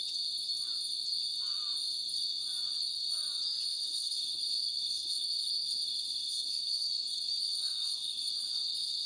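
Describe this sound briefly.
Many hanging furin (Japanese wind bells) tinkling in the breeze over a steady, high insect drone typical of summer cicadas, with short falling chirps scattered throughout.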